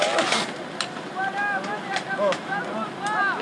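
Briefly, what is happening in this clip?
Several men shouting and calling out over one another, with scattered sharp clicks and knocks.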